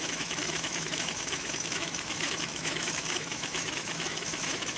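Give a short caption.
Nineteenth-century silk winding and warping machinery running with a steady, dense mechanical clatter.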